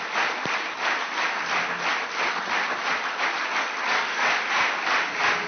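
A theatre audience applauding loudly at a curtain call, the clapping swelling and falling about twice a second.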